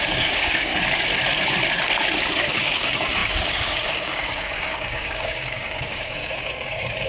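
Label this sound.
gushing water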